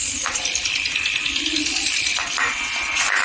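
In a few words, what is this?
amplifier speaker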